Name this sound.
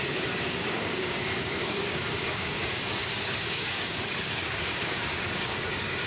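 freight train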